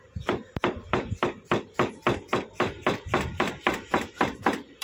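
Kitchen knife slicing a cucumber on a cutting board, about four quick, even strokes a second, each blade stroke knocking against the board.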